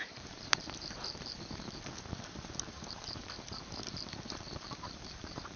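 Wood campfire crackling, with sharp pops every second or so, over the steady pulsing chirp of insects.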